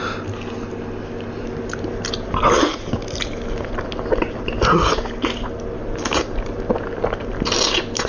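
Close-up chewing and biting of pork knuckle skin, with louder bites at irregular intervals every second or two.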